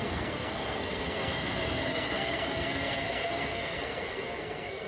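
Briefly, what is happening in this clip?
London Northwestern Railway Class 350 Desiro electric multiple unit running past: wheels on the rails, with a steady high-pitched whine from its traction equipment.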